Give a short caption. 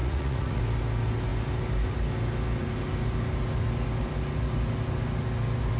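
Nautique G23 wake boat's inboard engine running steadily under way at about 11 mph in surf mode, a steady low hum with a constant rush of wind and water over it.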